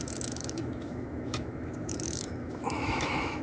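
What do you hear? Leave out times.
Spinning reel being cranked in short spells to retrieve a lure, its gears whirring and clicking.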